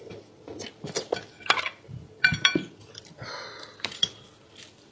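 Gloved hands pulling apart a spicy braised sheep's head over a ceramic plate: a run of sharp clicks and knocks as bone and meat hit the plate, a few of them clinking with a short ring about halfway through.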